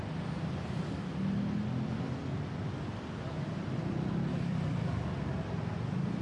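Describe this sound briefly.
Busy city road traffic: cars, vans and motorbikes passing, their engines rising and falling in pitch as they go by over a steady rumble.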